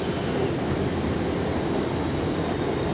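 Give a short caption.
Passenger train running slowly through a station: a steady rumble of wheels and running gear with high, drawn-out wheel-squeal tones that slowly slide in pitch.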